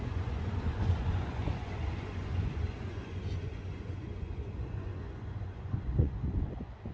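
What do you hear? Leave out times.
Two-car diesel train, a KiHa 32 coupled with a KiHa 54, pulling into the station.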